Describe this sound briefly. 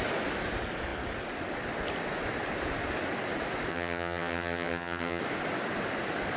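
Steady rushing of a small stream's flowing water.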